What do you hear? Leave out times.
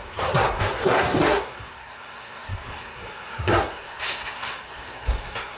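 Kitchen clatter of pans and utensils being handled at a stove.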